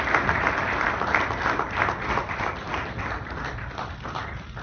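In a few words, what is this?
applause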